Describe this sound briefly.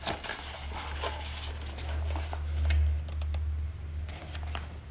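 Large pages of a photobook being handled and turned, with soft paper rustles and small clicks.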